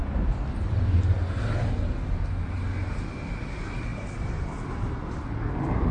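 City street traffic: a car driving past on a cobbled road, its low rumble swelling about a second in, with a thin high whine for a couple of seconds in the middle.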